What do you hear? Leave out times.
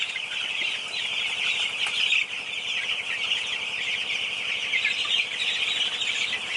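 A large flock of broiler chickens in a shed, thousands of birds calling together as a dense, continuous high-pitched chorus.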